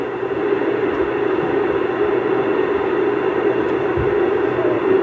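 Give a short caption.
Steady drone of an airliner cabin in flight, an even rushing noise with no change, heard played back through a screen's speaker.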